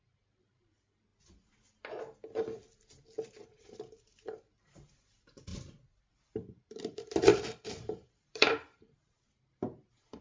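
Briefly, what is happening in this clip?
Kitchen handling sounds from hands working at a counter.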